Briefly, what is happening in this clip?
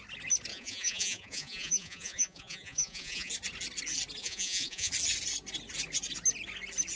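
A flock of budgerigars chattering in an aviary: continuous rapid chirps and squawks that swell louder in stretches.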